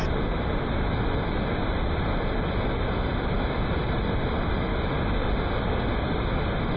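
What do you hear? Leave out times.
Steady rushing roar of a waterfall, loud and even throughout, with no pitch or rhythm.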